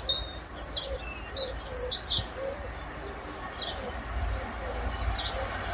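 Small birds chirping and twittering faintly, busiest in the first couple of seconds and sparser after, over a faint low rumble.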